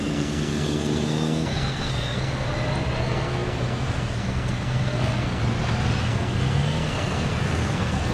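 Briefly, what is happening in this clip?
Honda VTR250's V-twin engine being ridden round a slow, twisty practice course.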